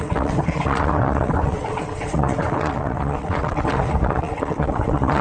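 Loud wind buffeting on the microphone over the rumble and rattle of a passenger train coach running at speed.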